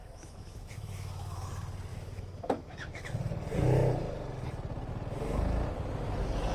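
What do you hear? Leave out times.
Motorcycle engine running while riding, with road and wind noise.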